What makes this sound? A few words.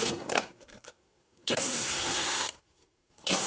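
cordless driver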